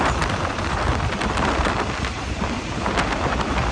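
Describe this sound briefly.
Passenger train running along the track, a steady rumble with wheels clicking over rail joints.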